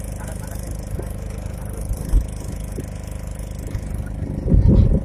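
Boat's engine running steadily, an even mechanical hum, with a few short low thumps near the end.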